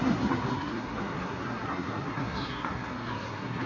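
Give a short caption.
Steady outdoor background noise, a low rumble with hiss.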